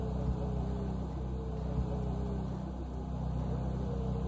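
An engine running steadily at idle, an even hum with no change in speed.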